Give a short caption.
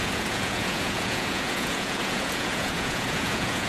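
Steady rain, an even hiss of many small drops that does not change.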